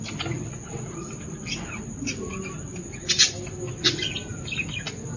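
Budgerigars chirping: short, sharp chirps every second or so, the loudest two close together about three seconds in, followed by some softer warbling chatter.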